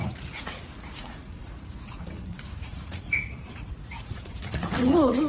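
Dogs at play: a short high squeak midway, then a dog's wavering, up-and-down whining call lasting about a second near the end.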